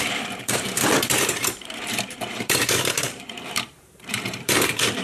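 Die-cast toy cars clattering and clicking against each other and the tabletop as they are handled, with a short lull a little after three and a half seconds in.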